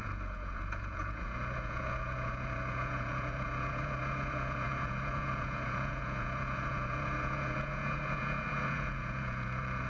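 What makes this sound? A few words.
ATV engine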